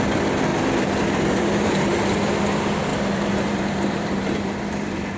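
Class 37 diesel locomotive 37516 at the rear of a passenger train passing and drawing away: a steady engine hum over the rumble of coach wheels on the rails, fading over the second half.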